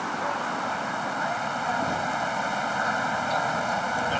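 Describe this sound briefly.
Steady outdoor background noise on a golf course, an even hiss with no distinct putter strike or ball drop standing out.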